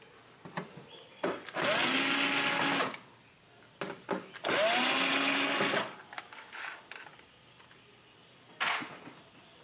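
Electric screwdriver run twice, each time for about a second and a half. The motor whirs up in pitch, then runs steady as it backs out the screws holding an LCD TV's power supply board. A few small clicks come between the two runs.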